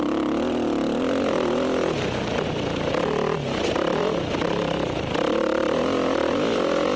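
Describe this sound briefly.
Motocross bike engine heard from on the bike at race pace, revving up and dropping back over and over as it accelerates, shifts and backs off for turns.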